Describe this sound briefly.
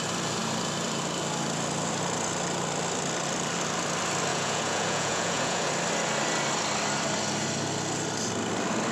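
Riding lawn mower running steadily under load as it chops fallen leaves, its engine hum and blade hiss swelling a little as it moves about.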